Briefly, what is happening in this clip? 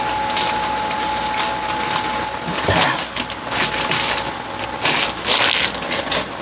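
Peeled garlic cloves being popped out of plastic packs and dropped into the clear plastic bowl of a small food chopper.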